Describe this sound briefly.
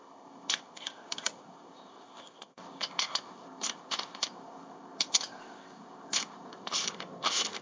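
Hand socket ratchet clicking in quick runs of strokes as bolts are tightened, with a few louder knocks among the clicks.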